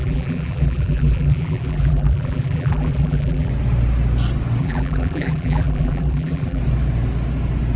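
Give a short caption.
A steady low rumble runs throughout.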